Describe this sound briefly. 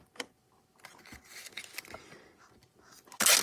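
Light clicks and taps of a tiny plastic toy box being handled.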